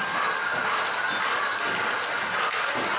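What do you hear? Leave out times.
A horse's hoofbeats on the sand footing of an indoor riding arena.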